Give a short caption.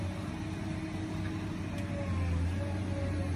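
Heavy diesel engines of excavators and a dump truck running steadily, a low even drone.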